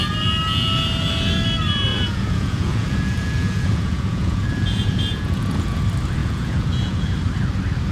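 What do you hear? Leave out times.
Many motorcycles riding slowly past one after another in a procession, their engines making a steady mixed rumble. Horn toots and gliding, siren-like tones sound over it.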